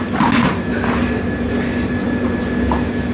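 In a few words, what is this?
cricket bat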